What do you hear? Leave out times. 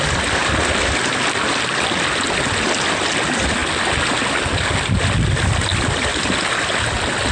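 Water trickling steadily through a narrow paddy-field drain as it is let out to leave the fish behind.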